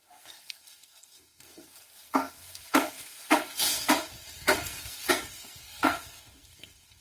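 Rustling and snapping of leafy rambutan branches as fruit clusters are pulled off by hand. It comes as about seven sharp crackles, roughly half a second apart, starting a couple of seconds in.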